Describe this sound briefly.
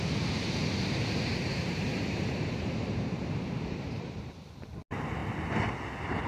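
Small surf breaking and washing up the beach, with wind buffeting the microphone.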